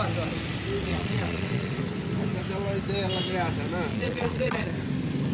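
Men's voices talking, with two sharp hammer knocks near the end from workers putting up wooden shuttering.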